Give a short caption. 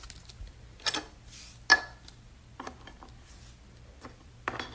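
Light plastic clicks and brief rustling scrapes from handling a sleeved trading card in a clear rigid holder and setting it on an acrylic display stand.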